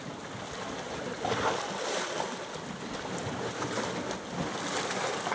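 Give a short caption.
Small waves washing in and splashing against a rocky shore.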